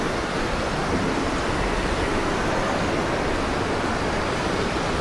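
Glacial meltwater river rushing in whitewater through a narrow rock gorge: a steady, even roar of fast water over rocks.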